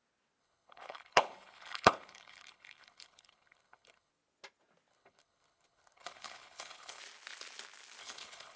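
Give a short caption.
A car tyre rolling over and crushing a series of objects, heard as several stretches of dense crunching and crackling with quiet gaps between.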